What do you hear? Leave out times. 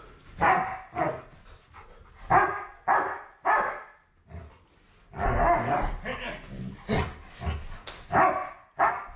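Large dog barking in repeated short bursts while play-wrestling.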